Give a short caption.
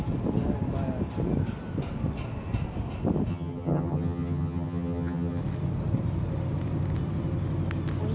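Outdoor city ambience.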